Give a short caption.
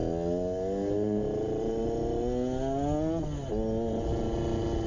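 Yamaha RX-King's two-stroke single-cylinder engine through a B2M racing exhaust, under way.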